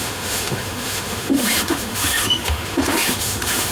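Zoom ring of a Fujinon XF18-135mm zoom lens being turned by a cotton-gloved hand, with two short rubbing squeaks about a second and a half apart and a light click near the end.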